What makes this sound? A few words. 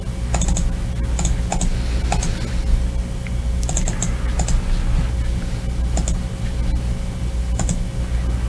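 computer mouse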